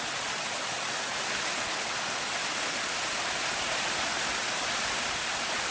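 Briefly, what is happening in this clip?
Small mountain waterfall pouring over rock into a pool: a steady rush of falling water.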